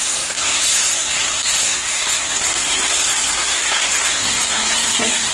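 A leunca and tauco stir-fry simmering in a frying pan with added water, giving a steady sizzle while the palm sugar dissolves into the sauce.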